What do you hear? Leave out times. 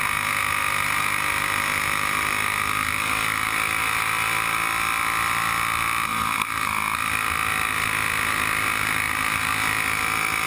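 Single-cylinder Briggs & Stratton Raptor kart engine running flat out onboard during a race, its pitch rising and falling gently through the corners.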